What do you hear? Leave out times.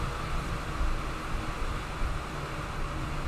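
Steady background hiss and low hum of a room picked up by an open microphone.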